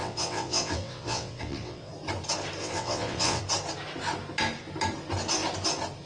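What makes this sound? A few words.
spoon stirring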